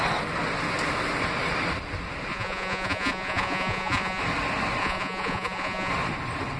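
R160B subway car (Alstom propulsion) running between stations, heard from inside the car: a steady rumble and rush of wheels on rail with a faint steady whine. It becomes a little quieter about one and a half seconds in.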